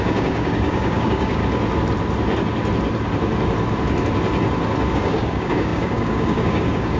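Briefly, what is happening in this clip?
JR West 221 series electric train running at speed, heard from on board: continuous wheel-on-rail and running noise with a steady whine. Underneath runs the thud of a flat spot on a wheel.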